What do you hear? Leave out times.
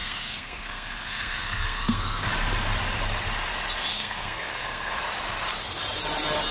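Angle grinder cutting through square steel tubing with a cut-off wheel.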